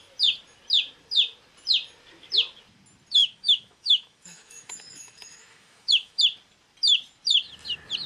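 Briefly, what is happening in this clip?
Two-week-old baby chicks peeping.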